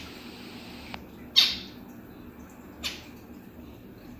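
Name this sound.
finch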